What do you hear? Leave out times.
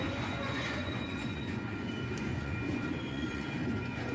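Loaded freight hopper cars rolling slowly over a street crossing: a steady low rumble of steel wheels on rail.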